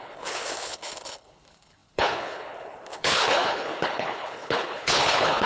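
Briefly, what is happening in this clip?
Shotgun shots at ducks in flight: about a dozen sharp blasts, some in quick pairs, each trailing off in a long echo, with smaller cracks in between.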